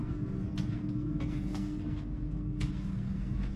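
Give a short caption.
Southeastern electric train's steady hum with scattered clicks and knocks.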